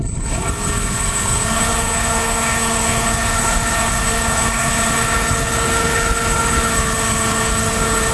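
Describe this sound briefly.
The AXN Floater-Jet's electric motor and pusher propeller, heard from the onboard camera.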